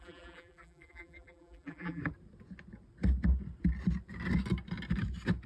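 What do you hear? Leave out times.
Parts of a Byrna TCR launcher, polymer frame and metal air chamber, knocking, clicking and rattling against each other as the air chamber and stock assembly are worked into the receiver.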